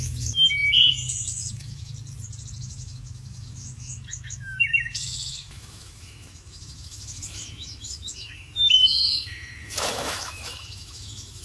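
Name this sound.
birds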